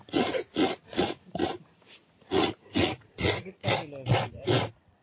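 A coconut half being scraped over the serrated metal blade of a wooden bench coconut grater (kudkuran): quick, regular rasping strokes, about two to three a second, with a short pause about two seconds in.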